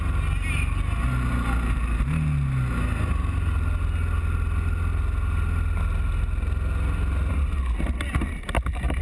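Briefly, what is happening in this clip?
Onboard sound of a Moto3 racing motorcycle riding at low speed: a steady low rumble of engine and wind on the camera's microphone, with a few short rises in engine pitch.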